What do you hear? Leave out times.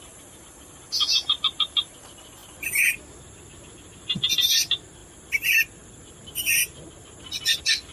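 Eastern grass owl (Tyto longimembris) calling.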